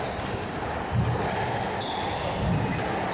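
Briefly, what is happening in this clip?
Squash rally.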